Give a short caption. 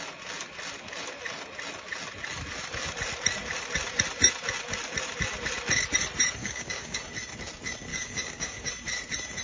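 Automatic 3-ply face mask making machine running at production speed.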